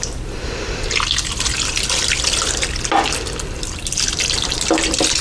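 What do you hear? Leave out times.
A thick tomato-and-brown-gravy liquid poured in stretches from a glass measuring cup onto vegetables in a slow cooker, splashing and dribbling.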